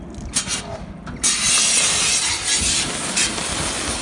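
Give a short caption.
High-pressure water jet from a pressure-washer wand spraying onto a stainless-steel screw juicer. It comes in several long bursts of hissing spray with short pauses between them.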